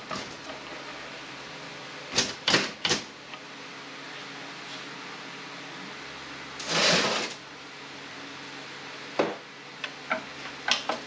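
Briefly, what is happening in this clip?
Tapping and knocking on the metal parts of an FW6AEL automatic transmission as it is worked apart.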